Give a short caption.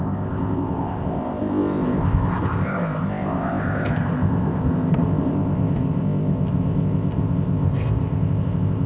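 Twin-turbo inline-six of a 2016 BMW F80 M3 with upgraded Pure turbos and methanol injection, heard from inside the cabin on a hard pull in third gear.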